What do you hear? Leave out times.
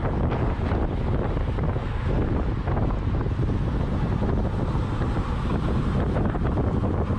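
Wind buffeting the microphone of a camera carried on a racing bicycle at speed: a loud, steady rush with most of its weight in the low range.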